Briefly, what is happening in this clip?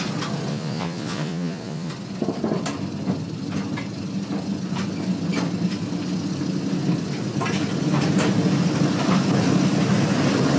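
Amusement-park miniature train running along its track: a steady rumble with scattered clicks of the wheels on the rails.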